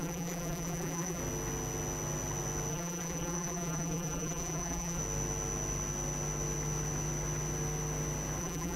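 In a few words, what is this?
electrical hum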